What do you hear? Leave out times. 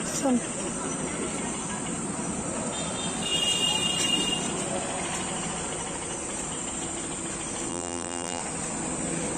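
Steady high-pitched chirring of crickets, with faint voices in the background.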